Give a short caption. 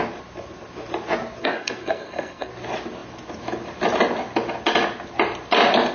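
Small Phillips screwdriver working tiny screws out of the timer motor mount on a Fleck 5600 water softener valve: irregular light clicks and taps of the tool on the screws and housing, coming in clusters with short pauses.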